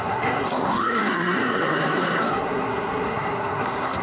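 A man throat-singing two notes at once: a single harsh, held note of about two seconds, starting just under a second in, with a strong high overtone ringing above the low drone.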